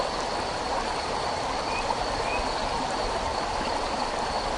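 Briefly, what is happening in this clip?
Forest river flowing steadily, a continuous even rush of water over stones. A constant thin high tone runs beneath it, and a few faint short chirps come and go.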